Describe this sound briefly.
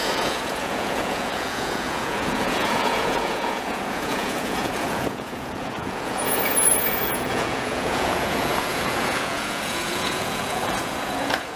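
Trams running along street tracks amid city traffic: a steady rumble of wheels on the rails mixed with cars and motorbikes, with a few sharp knocks along the way.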